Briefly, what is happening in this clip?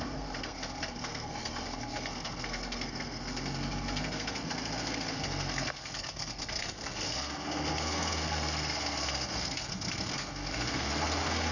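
Volvo BV202 Bandvagn's four-cylinder petrol engine running as the tracked vehicle pulls away, its pitch rising and falling with the throttle and gear changes.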